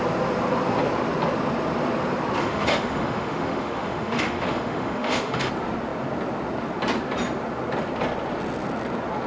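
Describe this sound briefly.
Narrow-gauge forest railway train crossing a wooden trestle.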